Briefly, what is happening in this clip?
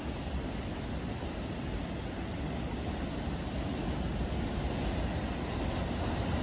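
Heavy ocean surf surging and crashing into a rocky shoreline, a steady churning rush with seawater pouring off the rock ledges.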